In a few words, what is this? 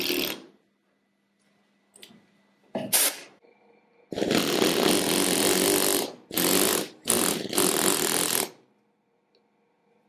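pneumatic hammer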